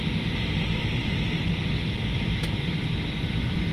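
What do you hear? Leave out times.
Airliner cabin noise on the landing approach: a steady, unchanging rumble of the engines and rushing air, heard from inside the cabin, with a few faint steady tones above it.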